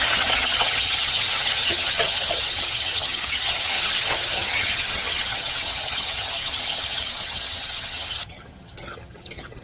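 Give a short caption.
Pointed gourd (potol) pieces sizzling as they fry in hot mustard oil in a wok.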